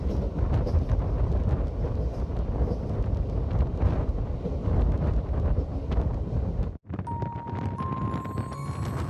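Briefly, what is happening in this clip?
Passenger train coach running on the rails, heard from an open window: a steady rumble of the wheels with clicks over the rail joints, and wind on the microphone.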